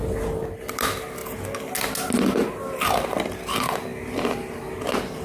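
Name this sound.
cookie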